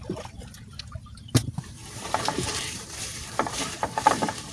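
Wet fishing net being hauled hand over hand into an outrigger boat, water pattering and dripping off the mesh with small irregular crackles. A sharp knock sounds about one and a half seconds in.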